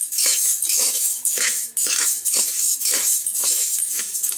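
Metal spatula scraping and stirring dry raw rice and yellow moong dal in a pressure cooker, the grains hissing and rattling against the pot with each stroke, about two or three strokes a second. The grains are being dry-roasted without oil.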